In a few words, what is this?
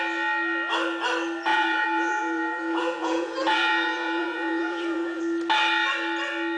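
temple bell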